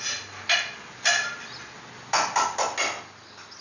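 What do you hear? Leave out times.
A Lhasa Apso puppy feeding from a stainless steel bowl on a stone floor, its muzzle knocking and pushing the bowl: a quick, irregular run of metallic clinks.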